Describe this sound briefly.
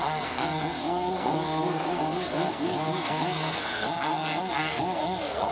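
Two-stroke petrol engines of 1/5th-scale RC cars running hard on a dirt track, repeatedly revving up and dropping back as the cars accelerate and slow, with more than one engine heard at once.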